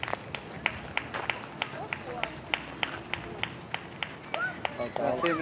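One person clapping steadily, about three claps a second, applauding runners as they come in to the finish.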